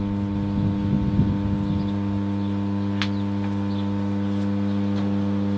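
Steady electrical mains hum, a low buzz pitched around 100 Hz with overtones, from the high-current test supply driving about 38 amps through the wire connectors. A single faint tick about two and a half seconds in.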